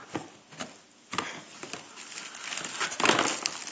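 Plastic zip-top bags crinkling and rustling as a dog roots through them with its nose in a plastic storage tub. There is a sharp click at the start and a few more in the first second and a half, and the crinkling is loudest about three seconds in.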